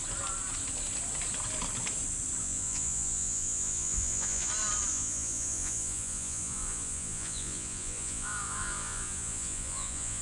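Waterfowl on a pond giving short honking calls a few times, over a steady high-pitched insect drone.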